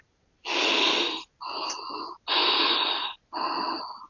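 A person breathing hard: four heavy, hissing breaths in a row, each about a second long.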